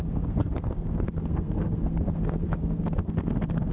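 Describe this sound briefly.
Boat engine running steadily at cruising speed, a constant hum at one pitch, with wind buffeting the microphone and water rushing along the hull.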